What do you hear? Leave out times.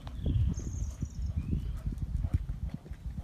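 Low, steady rumbling and crackling of wind buffeting the phone's microphone outdoors.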